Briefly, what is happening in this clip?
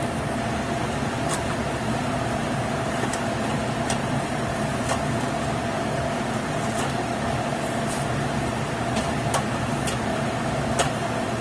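Scattered small clicks and taps of batteries and a plastic battery compartment being handled as batteries are worked into a toy. They sit over a steady room hum with a faint constant tone.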